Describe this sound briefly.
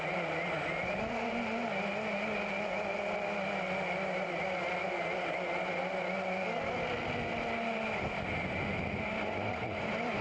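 Walkera QX350 quadcopter's motors and propellers running in flight, a loud steady buzz heard close up from its own onboard camera. Its pitch steps up and down a little now and then.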